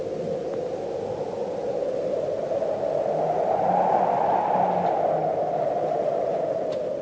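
A soft, steady rushing noise in the film soundtrack that swells about halfway through and then eases off, with faint low notes underneath.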